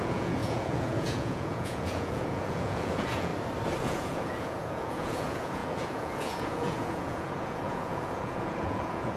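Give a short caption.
LVS-97K articulated tram running along the track, heard from inside the car: a steady rumble of wheels on the rails.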